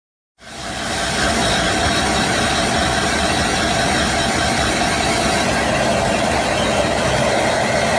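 Hair dryer running steadily, an even rush of air with a motor whine, fading in under half a second in.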